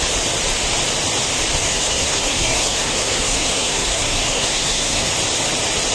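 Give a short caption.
Steady, even outdoor hiss with no distinct events, the kind left by wind or distant running water.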